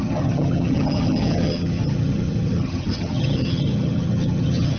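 Fishing boat's engine running steadily at low revs, a constant low hum.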